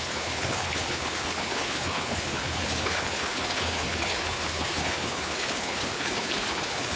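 Heavy rain pouring onto trees and leaves, a steady, even hiss.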